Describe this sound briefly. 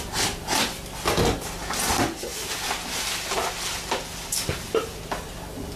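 A cardboard box being opened by hand: a string of short scrapes and crackles as the flaps are pulled open and handled.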